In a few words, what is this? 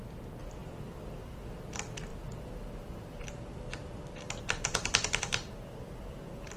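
keyboard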